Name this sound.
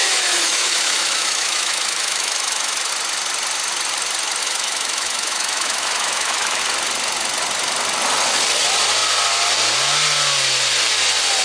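car engine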